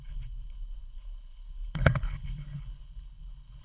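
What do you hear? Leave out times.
Wind buffeting an action camera's microphone as a steady low rumble.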